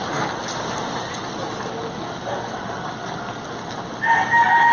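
A rooster crows about four seconds in, one long steady call, over faint background hiss.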